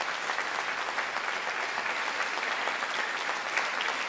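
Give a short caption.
An audience applauding: a moment of silence.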